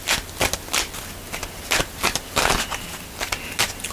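A tarot card deck being shuffled by hand: the cards tap and snap against each other in a few sharp, irregularly spaced clicks.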